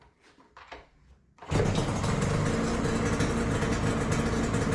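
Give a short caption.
Yamaha RZ350's two-stroke parallel-twin engine starting from cold on the choke with the throttle cable unhooked.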